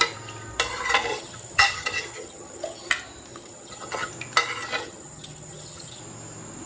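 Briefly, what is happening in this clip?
Metal ladle clinking and scraping against a frying pan and a steel bowl as meat is scooped out of broth, in irregular clinks.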